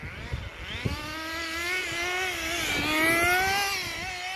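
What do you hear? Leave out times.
Toy remote-control car's electric motor whining.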